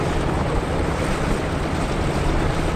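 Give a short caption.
Westland Sea King and Wessex helicopters flying in formation.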